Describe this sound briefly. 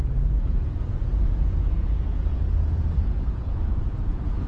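City street traffic noise, a steady low rumble.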